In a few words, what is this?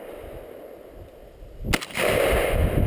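rifle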